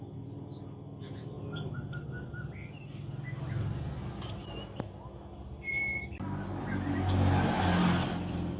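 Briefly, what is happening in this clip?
Young flowerpecker (cabe-cabean) calling.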